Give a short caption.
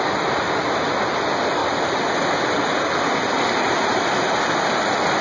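Steady rush of a rocky mountain river's rapids pouring over boulders, growing slightly louder.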